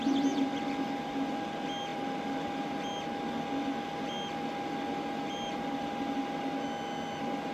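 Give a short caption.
Creality CR-X 3D printer running: a steady hum with a constant whine.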